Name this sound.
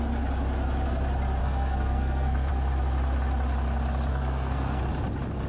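diesel engine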